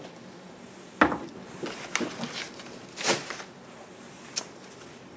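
Fabric and sewing machine being handled: a few scattered sharp clicks and knocks, with a short rustle of cotton fabric about three and a half seconds in, as pinned fabric is set under the presser foot of a home sewing machine.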